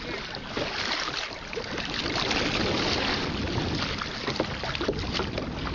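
Sea water splashing and lapping against a kayak's hull on a choppy sea, with irregular slaps and a steady rumble of wind on the microphone.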